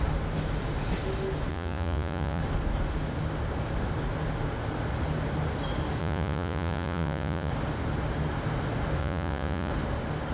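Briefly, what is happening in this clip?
Diesel-hauled passenger train moving through the station, a loud steady rumble.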